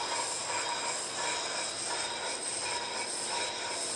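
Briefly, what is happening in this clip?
Monarch engine lathe running under power with its chuck spinning: a steady mechanical running noise with a high-pitched whine.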